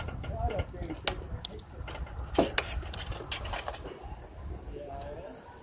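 Crickets chirping in a steady, high, even trill, with a few sharp clicks and knocks scattered through it, the loudest about two and a half seconds in.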